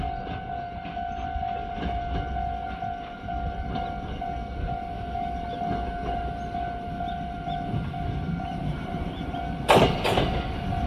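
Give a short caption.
Choshi Electric Railway 2000 series electric train pulling into a station.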